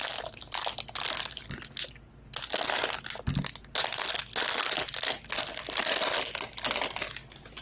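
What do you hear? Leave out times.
Foil trading-card pack wrapper being torn open and crinkled by hand, in irregular bursts with a couple of short pauses.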